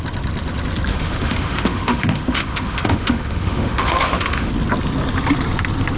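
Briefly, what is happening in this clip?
Scattered clicks and light knocks of fishing tools and tackle being handled in an aluminium boat, over a steady low rumble.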